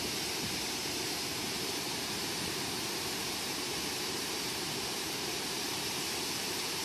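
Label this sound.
spillway water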